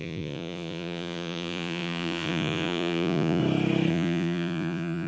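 A motor vehicle passing by: its engine sound grows louder to a peak about three and a half seconds in, then fades.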